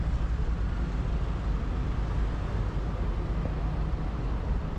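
Road traffic on a busy city street: cars passing close by, heard as a steady low rumble with no single standout sound.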